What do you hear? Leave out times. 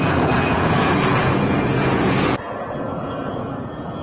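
Jet airliner flying overhead.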